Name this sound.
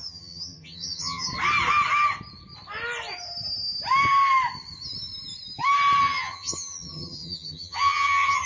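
human calling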